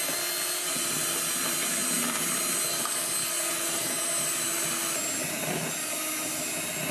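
Electric hand mixer (Ricco) running steadily at speed, its twin beaters whipping egg whites and sugar into a foam in a bowl. The motor's whine shifts slightly about five seconds in.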